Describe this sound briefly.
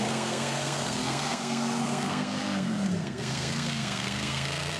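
Engines of mud-bog vehicles revving hard as they drive through a mud pit, the pitch rising and falling, with crowd voices over them.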